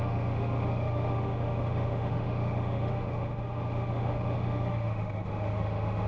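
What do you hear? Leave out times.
Yamaha X-Max 250 scooter's single-cylinder four-stroke engine running while riding at low city speed, picked up close by the bike's camera. The steady engine note shifts slightly in pitch a few times as the throttle changes.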